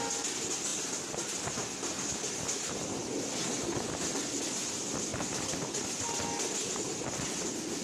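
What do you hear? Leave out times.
Express passenger train running at speed, heard from inside a carriage: steady rumble and rush with wheels clattering over the rails. A few short tones sound at intervals.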